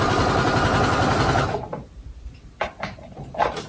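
Brother computerized sewing machine running fast and steadily as it stitches a seam through fabric, stopping about two seconds in; a few light clicks follow.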